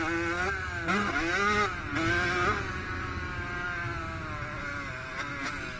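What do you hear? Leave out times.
Yamaha YZ85 two-stroke motocross engine being ridden hard, its pitch repeatedly climbing under throttle and dropping on gear changes and braking. Bursts of wind noise hit the microphone.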